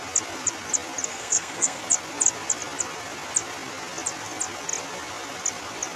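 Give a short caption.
Kacer air nestlings begging at the nest.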